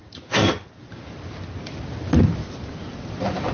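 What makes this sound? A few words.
drill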